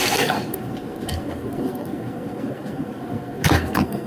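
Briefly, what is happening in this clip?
A cardboard box of 2019 Topps Gypsy Queen baseball card packs being torn open and emptied, with bursts of tearing and rustling.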